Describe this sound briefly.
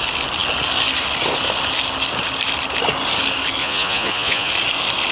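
Small toy car rolling while pushed by hand over rough ground, its wheels and axles rattling and clicking steadily.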